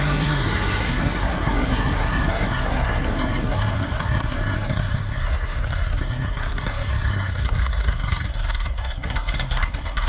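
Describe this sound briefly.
Ferguson T20 tractor engine running steadily, its pitch rising and falling slightly as it works.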